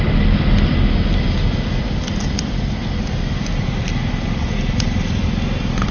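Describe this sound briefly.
Steady low outdoor rumble, with faint scattered rustles and clicks as hands wrap a fuse cord around a bundle of paper-cased firecrackers.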